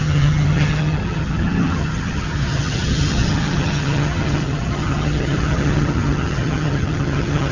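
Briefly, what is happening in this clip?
Road traffic: cars and pickup trucks driving past through a crossroads, engines running under a steady rumble of tyre and traffic noise.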